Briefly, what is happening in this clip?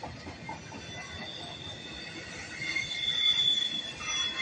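A double-stack container train's well cars rolling past close by: a steady rumble with the clicking and clatter of wheels on the rails.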